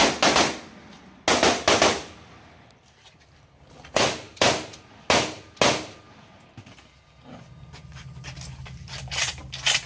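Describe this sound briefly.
Rapid gunfire from a semi-automatic firearm on a match stage, about three dozen sharp shots, mostly in quick pairs, with short pauses between strings.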